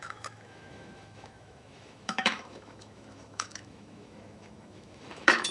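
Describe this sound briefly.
Eggshell halves and dishes clinking as egg yolks are tipped from their shells into a bowl of beaten egg whites: about five light, sharp taps spread over a quiet stretch.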